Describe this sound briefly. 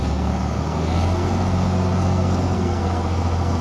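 Diesel tractor engine running steadily under load while its hydraulics raise the tipping trolley bed and dump a load of soil.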